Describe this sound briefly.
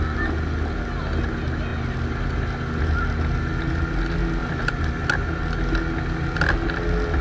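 Motorboat engine running under way while towing a tube, with water rushing past the hull.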